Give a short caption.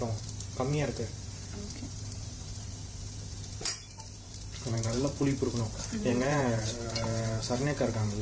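A slotted spatula stirring and scraping rice around a non-stick wok as it fries.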